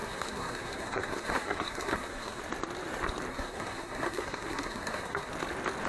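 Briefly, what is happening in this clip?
Bicycle rolling fast along a dirt trail: steady tyre and ground noise with scattered clicks and rattles from the bike.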